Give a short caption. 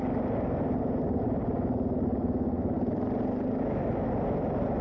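Suzuki DR-Z400S single-cylinder four-stroke engine running steadily while riding.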